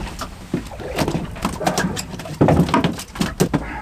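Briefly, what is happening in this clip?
A run of irregular knocks, taps and rustles, the handling noise of people and gear moving about on a small fishing boat.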